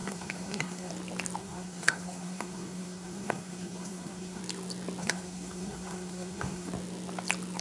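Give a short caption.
Close-miked chewing and biting of whole wheat toast spread with peanut butter, with irregular crunches and wet mouth clicks, over a steady low hum.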